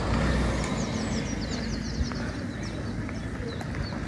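Small birds singing in many quick, high chirps that slur downward, over a low background rumble that fades away.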